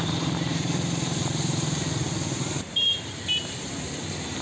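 A vehicle engine idling steadily close by, a low even hum. About three seconds in it drops away to quieter road hiss, broken by two short high chirps.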